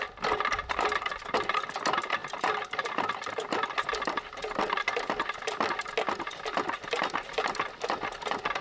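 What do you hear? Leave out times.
Westinghouse Comet ceiling fan running, its blades fitted without their mounting brackets, giving a rapid, even mechanical clatter.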